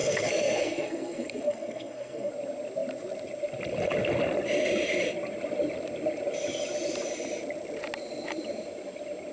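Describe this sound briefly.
Scuba diver breathing through a regulator underwater.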